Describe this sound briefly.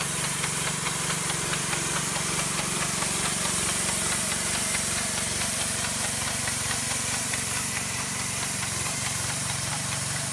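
Small petrol engine on an airless line-striping paint sprayer running steadily at constant speed. A steady hiss over it comes from the paint spray guns.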